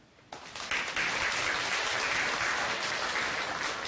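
Audience applause that starts about half a second in, builds within a second, then holds steady as dense clapping.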